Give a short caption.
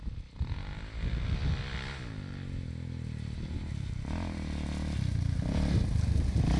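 Quad bike (ATV) engine revving up and easing off as the machine is ridden around, its pitch rising and falling over and over. It grows loud as the quad passes close by, with brief hissing bursts near its loudest.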